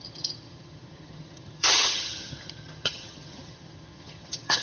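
Two sharp metallic cracks, one about two seconds in and another near the end, each ringing away over about a second, with a small click between them: rusted cylinder-head nuts on a 1275cc BMC A-Series engine snapping loose under a breaker bar.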